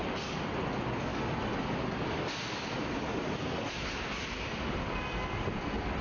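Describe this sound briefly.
Steady din of a truck assembly line: conveyors and plant machinery running together, with a few brief sharper noises.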